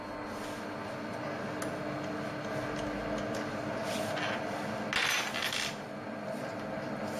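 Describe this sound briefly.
Optimum TU2004V mini lathe running steadily.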